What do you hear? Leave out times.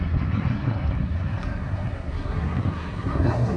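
Wind rushing and buffeting over the microphone on a paraglider in flight.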